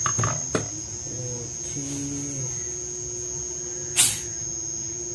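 Inverter air conditioner compressor running with a steady hum, now driven by a board with a newly replaced IPM. A steady whine settles in about halfway. There are a few light clicks near the start and one sharp click about three and a half seconds in.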